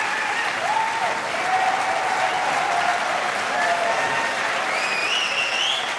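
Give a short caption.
Large concert-hall audience giving a standing ovation: dense, steady applause with repeated rising whistles and shouted cheers over it.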